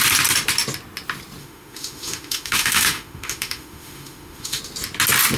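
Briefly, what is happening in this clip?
Silver Reed LK150 knitting machine carriage pushed along the needle bed, clicking and rattling over the needles. It goes in several short, slow pushes as the first row after the cast-on is knitted carefully.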